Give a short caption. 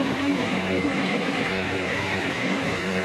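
Motorboat engine running steadily under way, over a steady rushing noise.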